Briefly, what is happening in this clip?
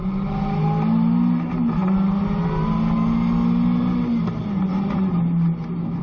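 Mazda MX-5 ND's four-cylinder engine heard from inside the cabin, revving up and dropping back again and again as the car is driven hard between the cones of a slalom course.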